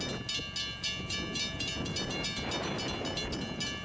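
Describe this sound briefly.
Railroad crossing bell ringing in rapid, even strokes as the crossing's lights flash and its gates are down for a train, over a steady low rumble.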